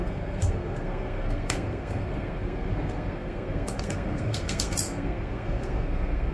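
Light, scattered clicks and taps of small plastic and metal parts as an iPhone 6's replacement display is connected and pressed closed onto its frame, with a quick cluster of clicks about three and a half to four and a half seconds in.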